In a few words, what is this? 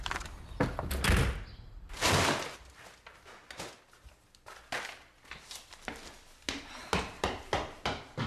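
door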